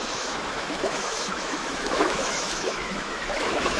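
River water flowing over a shallow, stony bed: a steady rushing of current.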